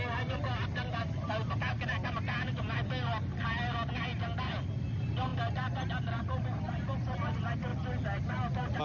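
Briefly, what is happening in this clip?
People in a street crowd speaking Khmer, over a steady low rumble.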